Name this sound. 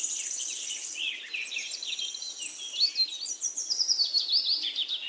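songbird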